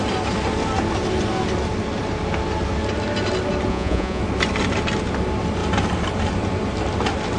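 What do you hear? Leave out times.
Ski drag lift machinery running steadily: a continuous mechanical hum with light clattering and scattered clicks.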